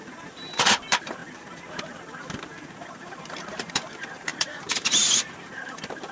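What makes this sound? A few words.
cordless drill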